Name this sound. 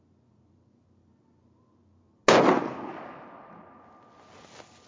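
rifle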